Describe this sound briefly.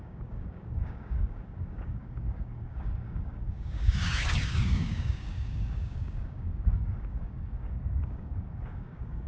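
Wind rumbling on the microphone.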